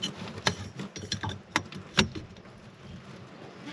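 Sharp clicks and clinks, about half a dozen in the first two and a half seconds and then quieter, from a collapsible crab pot being handled and set up.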